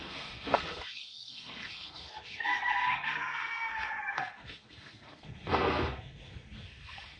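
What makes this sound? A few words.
rooster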